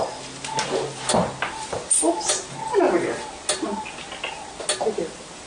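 Metal bit and buckles of a bridle clinking and clicking as a horse is bridled, with a short falling whine about three seconds in.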